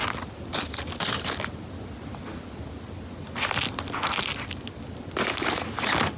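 Thin plastic parts bag crinkling in three short spells as hands pick a new fuel-injector seal out of it.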